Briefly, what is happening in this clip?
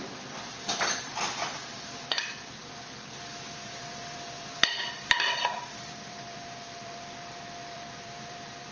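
A metal utensil scraping and knocking against a pan in several short bursts as caramelized red onions are spooned out onto naan, over a faint steady sizzle.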